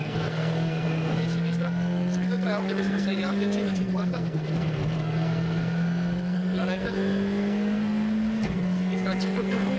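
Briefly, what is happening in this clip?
Škoda Fabia R5 rally car's turbocharged 1.6-litre four-cylinder engine under hard acceleration, heard from inside the cockpit. Its pitch climbs through each gear and drops sharply at every shift, over and over as the car is driven flat out.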